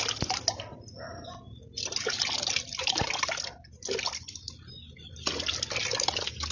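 A thin stream of yeast dissolved in water, poured from a bottle, splashing into plastic basins of water to feed a moina culture. It comes in about four spells with short breaks as the pour moves from one basin to the next.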